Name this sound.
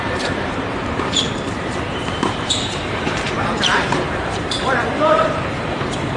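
tennis ball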